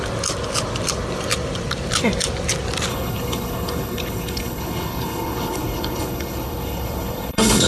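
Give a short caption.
A raccoon eating crunchy ring cereal, with many sharp, irregular crisp cracks as it bites and chews.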